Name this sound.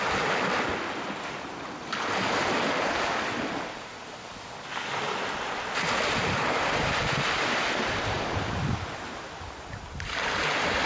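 waves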